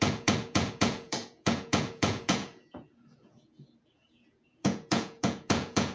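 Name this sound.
nail tapping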